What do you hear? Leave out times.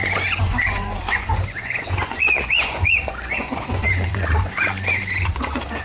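Farmyard fowl: Muscovy ducks feeding on scattered grain, with many short pecking clicks and brief soft calls.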